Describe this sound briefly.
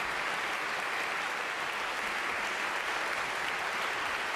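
Concert hall audience applauding steadily, a dense, even clapping that holds at one level throughout.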